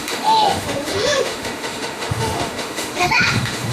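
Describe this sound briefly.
Young children's voices chattering and calling out to each other.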